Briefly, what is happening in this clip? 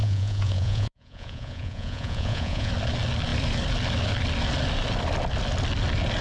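Steady wind buffeting the microphone with tyre rumble from a bike trailer rolling along a dirt path.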